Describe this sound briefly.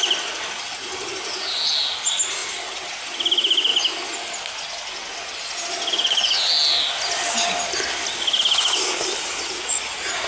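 Several songbirds singing, short high chirps, sweeping notes and buzzy trills.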